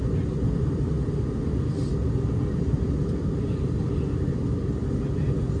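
Steady low cabin rumble of an Airbus A319-100 airliner in flight on approach: engine and airflow noise heard from a window seat inside the cabin.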